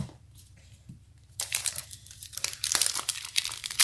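A trading-card pack's wrapper crinkling and tearing as it is opened by hand. It starts about one and a half seconds in and continues as dense crackling, after a couple of soft clicks of cards being handled.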